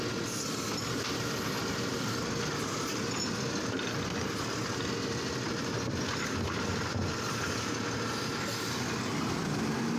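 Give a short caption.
Automated side-loader garbage truck working a curbside pickup: its diesel engine revs as the hydraulic arm grabs and lifts a wheeled trash cart.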